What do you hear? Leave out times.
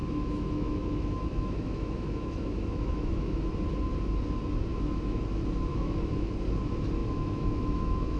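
Leitner eight-seat detachable gondola lift running in its station, a steady mechanical hum with a held whine, heard from inside a cabin.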